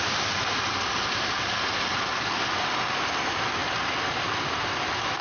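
OO gauge model trains running on the layout's track: a steady whirr of small electric motors and wheels on rails, with a few faint clicks near the end.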